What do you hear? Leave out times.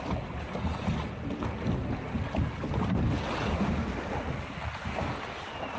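Water rushing and splashing along a log-flume channel as the ride boat travels down it, mixed with wind buffeting the microphone and occasional low knocks.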